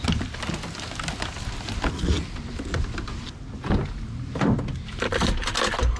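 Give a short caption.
Scattered clicks, knocks and thunks of fishing rods and gear being handled and set down on a plastic kayak.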